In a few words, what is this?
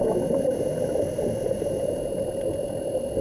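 underwater noise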